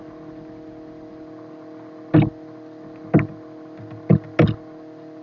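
Four sharp clicks from a computer keyboard and mouse, the last two close together, over a steady low electrical hum.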